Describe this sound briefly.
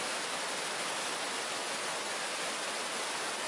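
Waterfall and rapids rushing over rocks.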